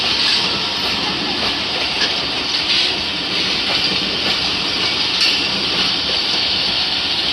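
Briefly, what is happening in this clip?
Passenger coaches of an express train rolling past: a steady rumble of steel wheels on the rails, with occasional clicks as the wheels pass over rail joints.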